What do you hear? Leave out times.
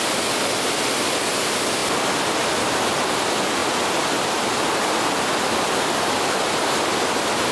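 Steady, unbroken rush of Murchison Falls, where the Nile is forced through a rock gorge less than 10 m wide. It is a dense, even hiss of falling water, with more hiss than deep rumble.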